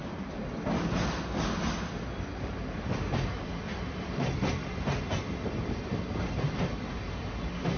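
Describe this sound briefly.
Sagano Romantic Train rolling along the track, heard from its open-sided carriage: a steady low rumble of wheels on rail with frequent, irregular clacks from the rail joints.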